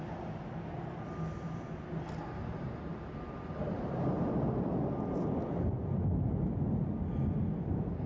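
Steady rain with distant thunder: a low rumble swells up about three and a half seconds in and keeps rolling.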